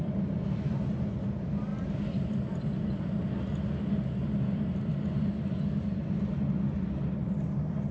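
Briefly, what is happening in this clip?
Older MBTA Red Line subway car running through a tunnel: a loud, steady low rumble of wheels on rail and running gear.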